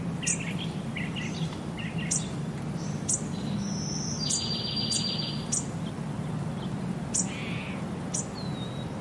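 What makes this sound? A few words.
bird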